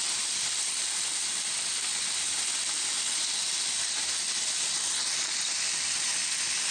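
Liver steaks searing in a little oil in a nonstick frying pan: a steady sizzle.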